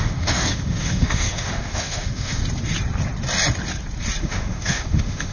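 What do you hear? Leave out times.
Irregular clatter and splashing as handfuls of mussels are scooped off a small boat's deck and tossed into the sea, the shells knocking against the deck, over a steady low rumble.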